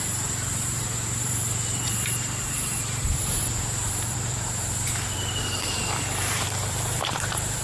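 Insects chirping steadily in roadside grass: a constant high-pitched drone with a regularly pulsing chirp above it, over a low steady hum. A few sharp handling knocks come near the end.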